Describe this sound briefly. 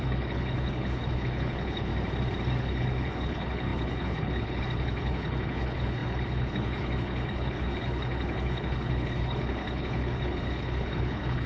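Heavy diesel engines running steadily: a constant low drone with a faint steady high whine above it.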